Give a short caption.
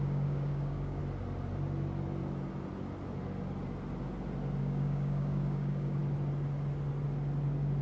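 Thermo King SLXi300 trailer refrigeration unit running, heard from inside the empty insulated trailer box.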